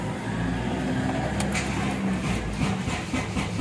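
Honda CR-V's 2.4-litre four-cylinder engine idling steadily, heard from inside the cabin, with a few light clicks about one and a half seconds in.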